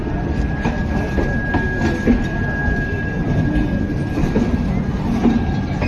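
Indian Railways passenger coaches rolling past at close range as the express departs. The wheels rumble steadily on the rails, with scattered clanks from the running gear and rail joints. A steady high wheel squeal runs from about half a second in until about five and a half seconds in.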